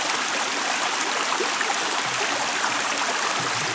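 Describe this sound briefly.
Steady rushing of a shallow creek, with light splashing and a few small knocks as an aluminium sluice box is rinsed out into a plastic gold pan.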